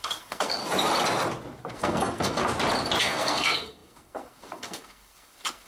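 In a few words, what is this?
door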